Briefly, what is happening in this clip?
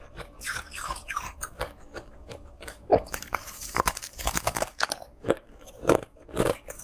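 A person biting and chewing frozen ice blocks close to the microphone.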